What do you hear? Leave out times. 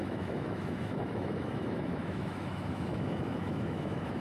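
Steady loud noise of shipyard machinery.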